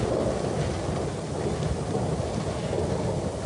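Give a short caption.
Thunder.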